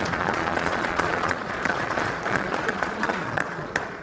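Audience applauding, a dense patter of clapping that fades toward the end.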